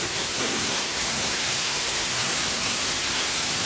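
Steady hiss of a weak FM signal on a Blaupunkt car radio tuned to 88.3 MHz. Faint speech from a distant Norwegian station rises and fades under the noise, the typical sound of long-distance FM reception over sporadic-E skip.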